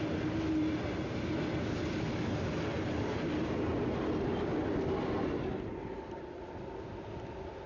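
Hopper wagons of a freight train rolling past close by, their wheels clattering over the rail joints, then a two-section diesel locomotive passing. About six seconds in the sound drops to a quieter, more distant train rumble.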